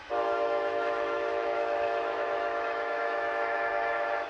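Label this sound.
train horn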